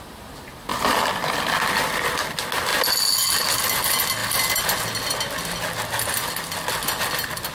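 Dry kibble poured from a paper bag into a ceramic bowl: a dense rattle of small pellets hitting the bowl and each other. It starts about half a second in, is loudest around two and a half seconds in, then thins out as the pour slows.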